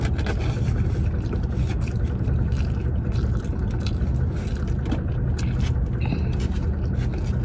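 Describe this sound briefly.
A person chewing and eating, with small clicks and scrapes, over a steady low rumble.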